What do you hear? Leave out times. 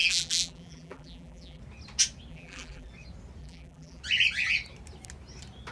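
Cockatiels chirping: about half a dozen short, high calls spread through, two of them longer, over scattered light clicks and a steady low rumble.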